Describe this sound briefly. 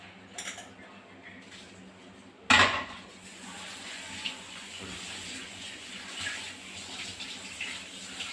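Steel utensils and dishes clattering against each other and a stainless steel sink as they are washed, with several sharp knocks.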